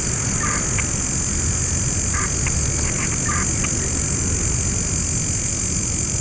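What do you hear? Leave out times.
Night outdoor ambience: a steady high-pitched drone of insects.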